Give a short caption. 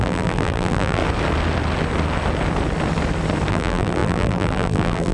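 An F450 quadcopter's electric motors and propellers running steadily in flight, heard from the GoPro mounted on its frame. It makes a continuous droning buzz, and its lower hum swells and fades now and then as the throttle shifts.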